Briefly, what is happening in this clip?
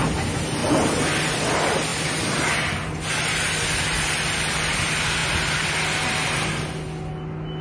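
High-pressure compressed-air jets of a Laborsave machine's auto-clean function blowing over the hopper grid and cutting blades.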